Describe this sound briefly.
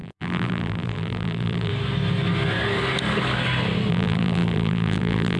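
A small engine running steadily.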